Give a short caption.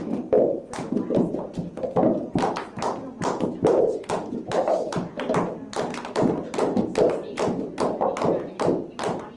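Plastic cups tapped and thumped on a carpeted floor, mixed with hand claps, in a steady quick rhythm: several players keeping the beat of a cup-passing rhythm game together.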